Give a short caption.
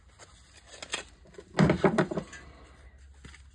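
A weighted sterling silver candlestick being broken apart by hand: the hard white filler cracks and crumbles, and thin sterling and filler pieces clink and clatter on the table in irregular bursts, with quieter pauses between.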